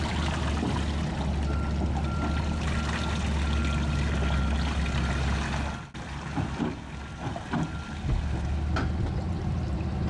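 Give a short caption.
A steady low engine rumble as the burned boat is hauled up the ramp on its trailer, with water pouring and trickling off the hull.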